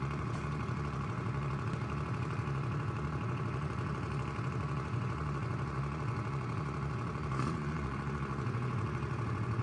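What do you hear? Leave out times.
Foremost Nodwell 240 tracked carrier's engine idling steadily.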